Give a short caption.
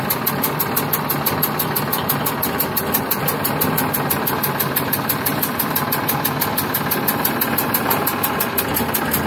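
Sonalika DI 745 tractor's diesel engine idling steadily.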